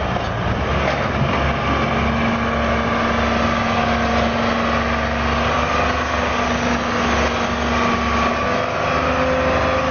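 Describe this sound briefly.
Husky Brute 200 log loader's engine running steadily under hydraulic load as the boom and grapple are worked, its drone shifting a little in pitch now and then.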